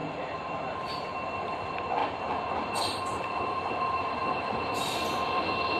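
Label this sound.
diesel locomotive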